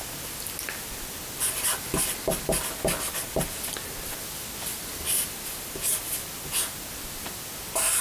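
Pen drawing on a sheet of paper on a desk: faint short scratchy strokes, with a few soft knocks about two and a half seconds in.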